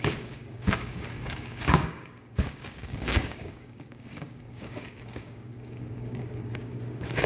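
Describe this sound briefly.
Clear plastic wrapping on a cardboard shipping box crinkling and rustling as the box is handled and pulled at, in irregular bursts.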